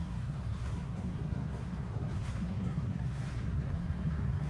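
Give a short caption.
Steady low rumble in a vehicle's cabin, with a few faint clicks and knocks from hands working the oxygen flowmeter and cylinder valves.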